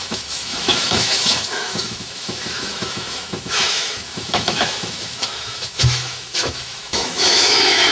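Bedsheets rustling and soft movement as a man gets up from bed, a thump about five and a half seconds in, then a bathroom sink tap starting to run near the end.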